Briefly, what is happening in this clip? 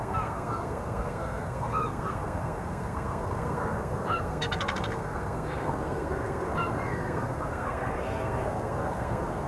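Birds calling, many short repeated calls coming thick and fast, over a steady low background rumble.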